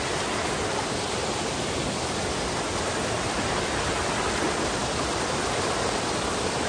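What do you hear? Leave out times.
Two-tier waterfall pouring over rocks into a pool: a steady, even rush of falling water.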